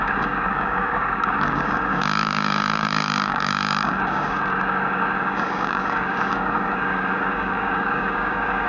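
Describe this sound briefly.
Motorcycle and scooter engines running close by.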